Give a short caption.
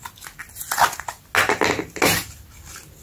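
Glossy slime being stretched and pressed by hand, making scattered small wet clicks and pops.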